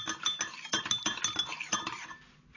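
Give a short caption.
Metal spoon stirring in a Pyrex glass measuring jug, clinking rapidly against the glass as sugar dissolves in warm water.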